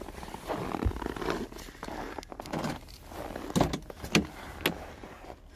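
Footsteps crunching on packed snow, then three sharp clicks and knocks in the later part as the frost-covered door of a Volkswagen Golf Mk5 is unlatched and pulled open.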